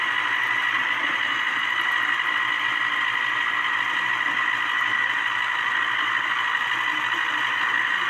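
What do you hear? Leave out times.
Philco Citrus Turbo electric citrus juicer's motor spinning the reamer while an orange half is pressed down hard on it. It makes a steady whine that holds even under the pressure without stalling.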